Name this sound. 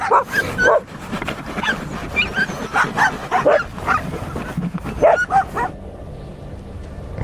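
dog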